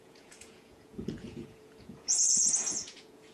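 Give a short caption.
Kittens scrambling in rough play: soft thumps and scuffs of paws on carpet and a fabric cat bed being shoved about.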